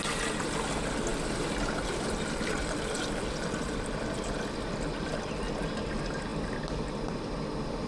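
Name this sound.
pouring water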